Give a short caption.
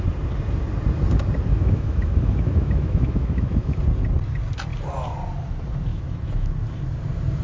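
A car driving along a road, heard from inside the cabin: a steady low rumble of tyres and engine.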